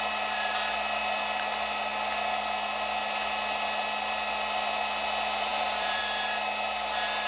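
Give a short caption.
The Screw-Saver machine's motor spinning its carbide burr cutter at a steady whine while a screwdriver blade held in the chuck is pushed against it for a light finishing cut.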